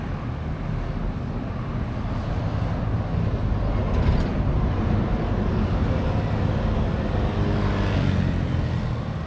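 Road traffic passing close by: cars and motor scooters driving past, swelling as vehicles go by about four seconds in and again around seven to eight seconds.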